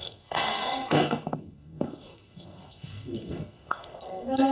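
Glass jar lid twisted open by hand: a sharp click at the start and another about a second in, with a short hiss between, then a few small ticks. A hummed voice starts near the end.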